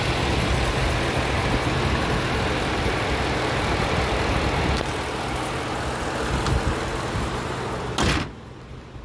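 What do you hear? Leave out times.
A 2010 Ford F-150's V8 engine idling steadily with the hood open.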